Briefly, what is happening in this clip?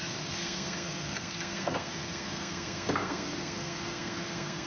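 Food sizzling as it fries in a pan and is stirred, over a steady hum.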